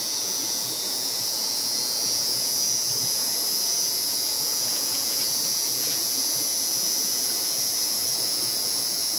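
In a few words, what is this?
cicada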